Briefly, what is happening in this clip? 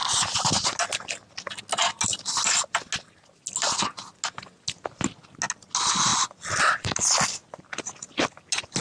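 Close-up mouth sounds of a person eating spicy instant noodles: wet chewing and slurping with many small mouth clicks. Short hissing sounds come now and then.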